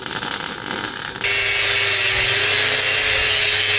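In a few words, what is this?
metalworking tools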